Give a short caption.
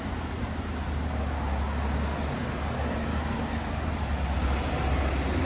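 Outdoor city noise.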